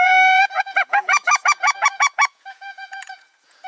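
Goose call blown close by to bring in a passing goose: one long drawn-out honk, then a fast run of short honks, about six or seven a second, followed by a quieter run of short notes.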